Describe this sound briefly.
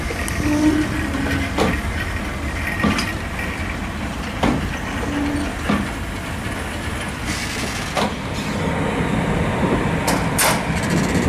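ET22 and ET42 electric locomotives rolling slowly while shunting.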